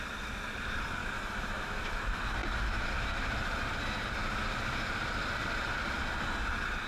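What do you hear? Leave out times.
Semi truck's diesel engine running steadily at low speed, heard from inside the cab while the tractor-trailer reverses.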